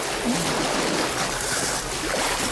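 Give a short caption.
Small waves washing onto a pebble shore.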